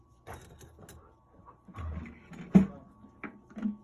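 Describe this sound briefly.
Strips of scrap copper clinking against each other and the crucible as they are pulled from a jar and packed by hand into a clay crucible: irregular metallic clinks and rattles.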